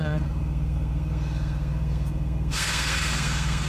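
Steady low hum of an idling truck, then about three seconds in a loud hiss of compressed air being let out, fading over a second or so.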